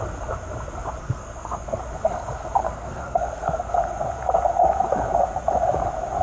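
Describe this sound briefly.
Underwater river sound picked up by a submerged GoPro Session.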